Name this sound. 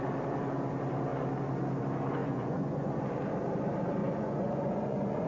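engine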